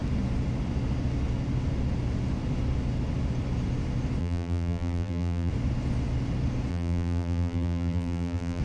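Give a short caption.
Cummins ISL diesel engine of a 2008 Gillig Phantom transit bus running steadily at cruising speed, heard from inside the cabin over road noise.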